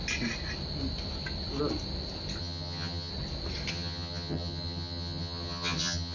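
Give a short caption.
Steady, high-pitched trill of an insect chirring without a break, with three sharp clinks of utensils on dishes.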